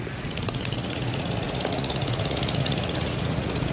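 A steady low mechanical hum, like a running engine, with a few sharp clicks a little under a second in.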